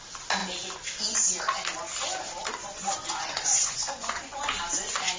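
Newborn American Pit Bull Terrier puppies suckling at their mother, with irregular small wet clicks and smacks, under a faint talking voice in the background.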